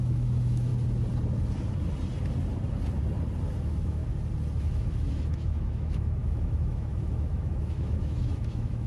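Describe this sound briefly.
Inside a car driving on a snow-covered road: the engine and tyres give a steady low rumble and hum, the hum shifting slightly a couple of times.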